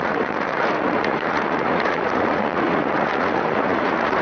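Wind rushing over the microphone of a camera on a road bicycle rolling at about 25 mph, a steady rush with scattered faint ticks.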